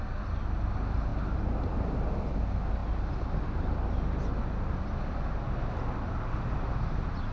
E411 highway, Aire de Wanlin.